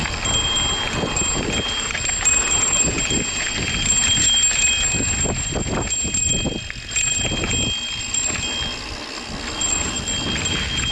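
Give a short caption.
Mountain bike rolling fast down a dirt singletrack: heavy wind rumble on the camera microphone over rough tyre and trail noise, with a thin high ringing tone running throughout.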